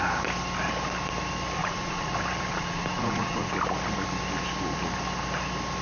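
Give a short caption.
Campfire giving a few sharp pops.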